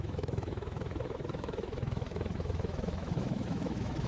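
V-22 Osprey tiltrotor flying with its nacelles tilted up, its two three-bladed proprotors driven by turboshaft engines. It makes a loud, steady, low throb of rapid rotor beat.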